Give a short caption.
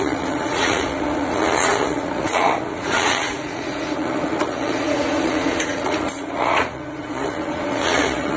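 DEK Horizon 265 solder-paste stencil printer running an automatic print cycle: a steady hum under repeated clicks, knocks and short noisy bursts from its moving mechanism.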